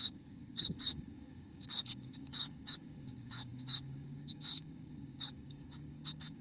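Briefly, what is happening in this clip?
Chickadees inside a nest box making quick, high-pitched scratchy sounds that come in rapid, irregular runs with short pauses between them.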